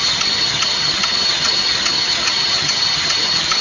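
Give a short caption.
Battery-powered grease gun running steadily, with a high motor whine and a rapid regular pumping tick, forcing grease into a mini excavator's track adjuster to push the idler wheel out and tighten the loose rubber track.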